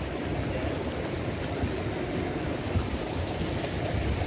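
Steady hiss of open water with a low, uneven rumble of wind on the microphone, and a brief thump about two and a half seconds in.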